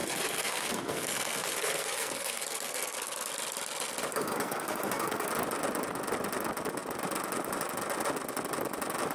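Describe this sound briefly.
SC 91 four-stroke glow engine on a radio-control model plane.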